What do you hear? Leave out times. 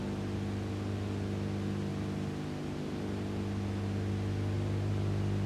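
Low, steady electrical hum, a stack of unchanging low tones over faint hiss, with no live sound on the archive videotape soundtrack.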